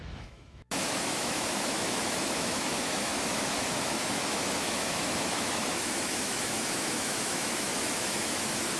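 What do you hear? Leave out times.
Water spilling over a wide river weir.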